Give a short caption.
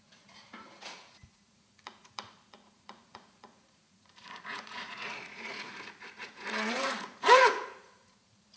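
Light clicks and knocks of wooden beehive frames and wire being handled.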